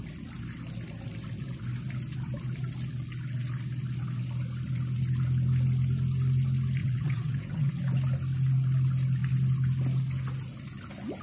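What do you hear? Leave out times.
Water trickling and splashing into a small garden fishpond.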